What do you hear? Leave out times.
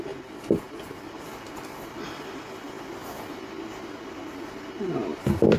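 Knocks and clatter of objects being handled and set down on a tabletop.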